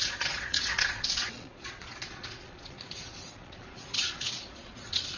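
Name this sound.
spray paint can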